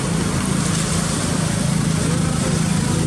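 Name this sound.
motor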